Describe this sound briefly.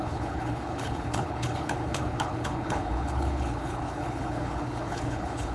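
Wooden spoon stirring melting sugar in an aluminium saucepan, with light clicks and scrapes as it knocks the pot, over a steady low rumble. The sugar is cooking down into caramel and is nearly done.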